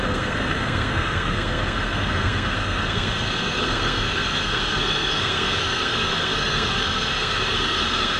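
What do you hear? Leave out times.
Ship's engine-room machinery running.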